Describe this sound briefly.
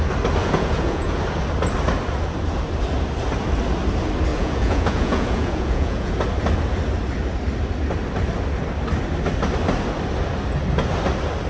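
Freight train cars, autoracks among them, rolling past: a steady low rumble with the wheels clicking again and again over rail joints.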